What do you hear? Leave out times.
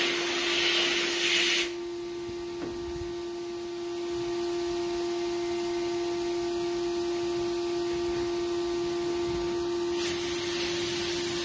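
Media blast cabinet blasting a pistol slide.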